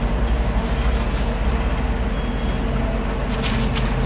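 Car engine idling steadily with a low rumble, heard from inside the car's cabin.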